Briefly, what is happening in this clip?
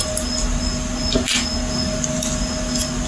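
Small sharp clicks of steel tweezers and tiny lock pins being taken out of a tubular lock core and set down in a plastic pin tray.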